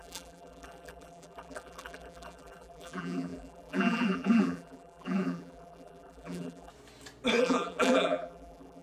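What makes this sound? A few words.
cough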